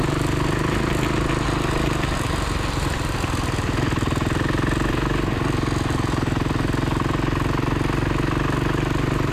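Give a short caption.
Dirt bike engine running at a steady, moderate throttle while being ridden, with a couple of brief dips in pitch.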